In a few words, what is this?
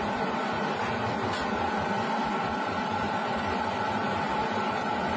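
background hum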